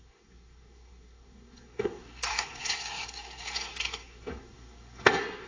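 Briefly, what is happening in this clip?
Metal engine parts clinking and rattling as they are handled.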